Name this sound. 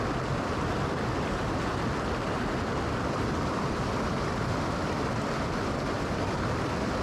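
stream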